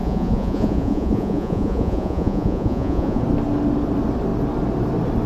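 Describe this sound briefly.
An MTR MLR electric train standing at a platform, with a steady low hum and rumble.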